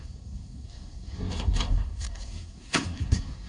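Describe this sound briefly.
An old ZREMB licence passenger elevator: a steady low hum with a few light clicks.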